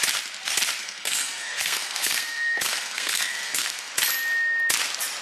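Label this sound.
rifle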